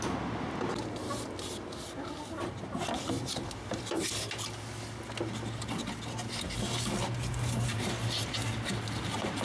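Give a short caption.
A new pleated paper cabin air filter being worked into the plastic filter housing of an Opel Corsa C: irregular rubbing and scraping of the filter's edges against the housing, with scattered sharp plastic clicks and knocks as it is pushed into place.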